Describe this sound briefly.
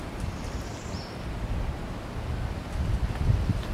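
Woodland outdoor ambience.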